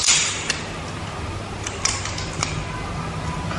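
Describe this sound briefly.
Small metal tool ticking and scraping against the metal face of an old microphone capsule.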